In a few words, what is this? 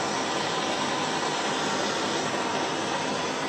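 blowtorch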